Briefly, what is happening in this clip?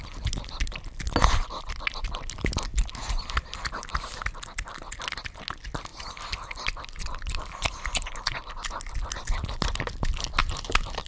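Small dog chewing and crunching a treat close to the microphone, a busy run of quick wet clicks and crunches with a few louder snaps.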